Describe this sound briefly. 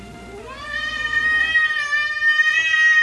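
Cat yowling.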